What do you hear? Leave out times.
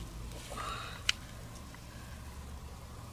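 Large freshwater mussel shells clicking, crunching and scraping as they are handled and set down on dry grass.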